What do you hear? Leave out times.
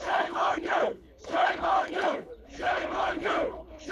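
A crowd of protesters shouting a short chant over and over in unison.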